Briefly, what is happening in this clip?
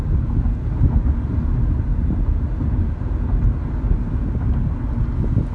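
Low, steady rumble of road and engine noise inside the cabin of a 2012 Nissan Sentra 2.0 driven at about 35 mph while accelerating.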